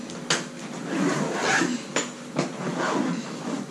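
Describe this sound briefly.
Knocks, clicks and rustling as a hard-shell suitcase and a plastic packet are handled: hands working on the case's ridged shell.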